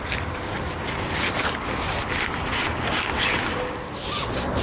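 Carp tent fabric rustling and rubbing in irregular swishes as a stiffening arc pole is worked through the sewn sleeve under the tent's canopy.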